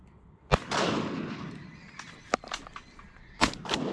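12-gauge shotgun shots: one loud report about three-quarters of a second in with a long echo behind it, a fainter crack midway, then a quick volley of two or three shots near the end.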